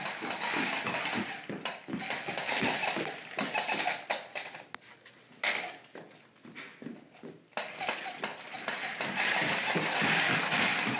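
Plastic Fisher-Price pull-along puppy toy clattering in a quick clip-clop rhythm as it is towed across a hardwood floor. It goes quiet for a few seconds around the middle, broken by a sharp click and a knock, then the clattering starts again.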